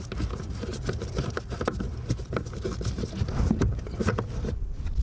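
Irregular clicks, taps and scrapes of a Phillips screwdriver working against the hard plastic housing of a blend door actuator as it is screwed into place.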